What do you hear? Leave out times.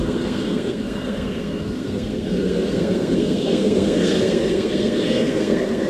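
PZL Mi-2 twin-turbine helicopter in flight, coming in to hover: a rapid, even beat of rotor blades with a high turbine whine over it, growing louder as it nears.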